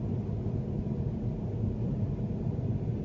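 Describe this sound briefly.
Steady low rumble of a car driving, road and engine noise running on without change.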